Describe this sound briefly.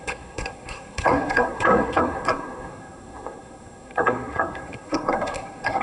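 Pipe wrench working a threaded steel pipe joint tight: runs of quick metallic clicks and clinks as the jaws bite and slip back for each turn, thinning to a few single sharp clicks later on.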